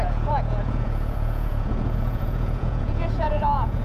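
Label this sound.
motorcycle engine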